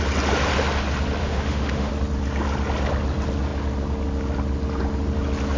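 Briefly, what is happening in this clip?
Motorboat engine running steadily at low speed, a constant low hum.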